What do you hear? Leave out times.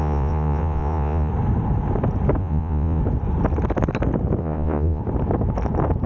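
Wind rushing over the microphone of a camera on a road bike at descent speed: a steady, heavy low rumble.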